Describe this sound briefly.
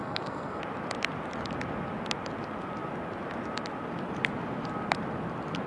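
Steady noise of a Boeing 777-300ER's two GE90 jet engines running as the airliner slows on the runway without reverse thrust.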